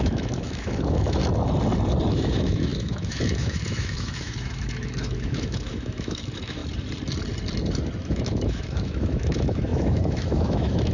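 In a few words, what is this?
wind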